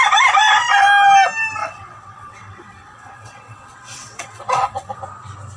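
A rooster crowing once, a loud crow lasting about two seconds that ends on a drawn-out note. A few faint knocks follow later on.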